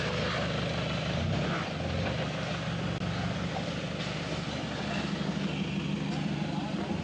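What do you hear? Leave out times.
A Toyota Hilux's engine running steadily at low revs as the four-wheel drive creeps down a steep bank into a muddy pit.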